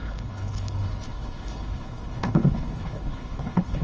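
A few faint knocks and clicks from a small quadcopter being handled and set down on a plastic bucket, with its motors not running; a cluster of clicks comes a little past halfway and another near the end.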